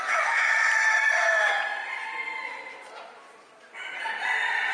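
Rooster crowing: one long crow at the start lasting about two seconds, and another starting about four seconds in.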